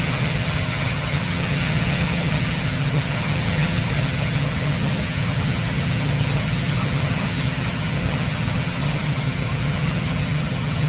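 Castle Geyser in its steam phase: steam jetting steadily from the cone, a constant rushing noise with a deep rumble underneath.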